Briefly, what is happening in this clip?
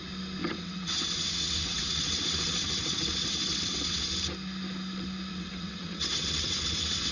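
Sandblasting gun in a blast cabinet spraying abrasive at a brass clock-winding key.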